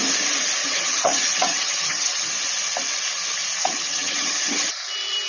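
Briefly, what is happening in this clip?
Diced vegetables and peanuts sizzling in hot oil in a pan while a wooden spatula stirs them, with short scrapes and knocks of the spatula against the pan.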